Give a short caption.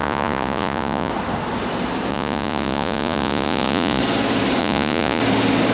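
Road traffic at an intersection: a steady wash of tyre and engine noise from passing cars and trucks.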